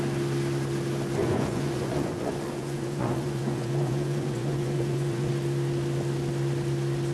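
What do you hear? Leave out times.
A tour boat's motor running steadily with a low drone.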